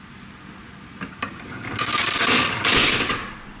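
Escapement of a wooden Duodecimus grasshopper clock going wrong: a couple of faint clicks, then about two seconds in, two loud bursts of rapid clattering as the toothed escapement wheel races against the pallets. The push pallet is disengaging too forcefully and lets go before the pull pallet has engaged, so the wheel gets away.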